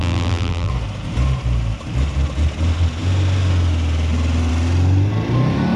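A vehicle engine running, its note shifting up and down in steps and rising near the end.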